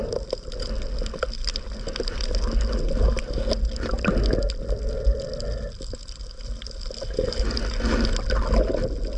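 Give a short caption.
Muffled underwater water noise, sloshing and gurgling against the camera housing, with a steady hum underneath.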